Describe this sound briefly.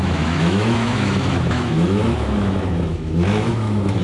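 Several demolition derby cars' engines revving up and down over and over, overlapping one another, with a few sharp knocks among them.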